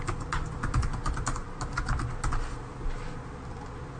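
Typing on a computer keyboard: a quick run of keystrokes that thins out and stops about three seconds in.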